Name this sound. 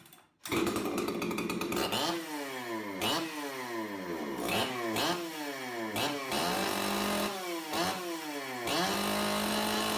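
chainsaw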